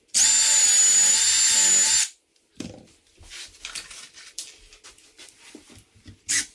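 Power drill driving a screw into the wooden chair frame, running steadily with a high whine for about two seconds before stopping abruptly. Scattered knocks and clicks of handling the clamped parts follow.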